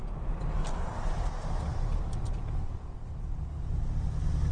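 A Chevy Suburban being driven, its engine and tyres giving a steady low rumble heard from inside the cabin.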